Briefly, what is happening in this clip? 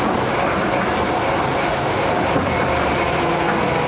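Tram running along its tracks, heard from inside at the front.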